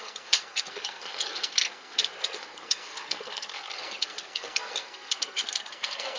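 Irregular metallic clicks and ticks of rope-climbing gear, ascender cams and carabiners catching on the rope, as a caver climbs a rope up a well.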